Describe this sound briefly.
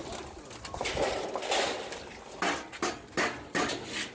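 Birmingham roller pigeons cooing in their loft.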